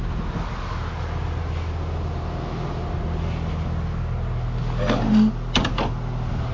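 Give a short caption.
Steady low hum of an idling truck's diesel engine, heard from the back of the box body.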